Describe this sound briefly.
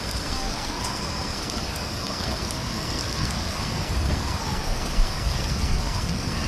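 Outdoor suburban ambience after rain: a steady low rumble of distant traffic under a constant high hiss.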